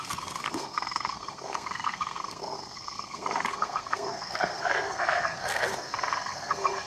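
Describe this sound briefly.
Chorus of frogs croaking in rapid, overlapping pulsed calls.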